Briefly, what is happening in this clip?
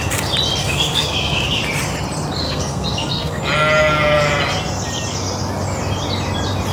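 Woodland birds chirping and singing.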